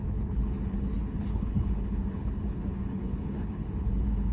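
Inside the cabin of a Boeing 737 jet airliner taxiing: a steady low engine rumble with a constant hum.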